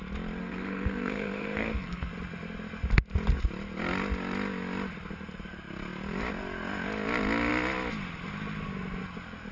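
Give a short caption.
Dirt bike engine heard from on board, revving up and dropping back again and again as it is ridden through the gears and corners.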